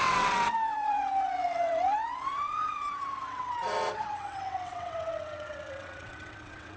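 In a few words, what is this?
fire engine siren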